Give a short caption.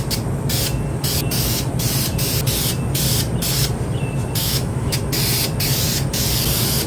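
Aerosol can of high-temperature spray paint hissing in a rapid series of short bursts with brief gaps, a few held a little longer.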